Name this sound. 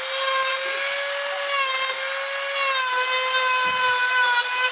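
rotary tool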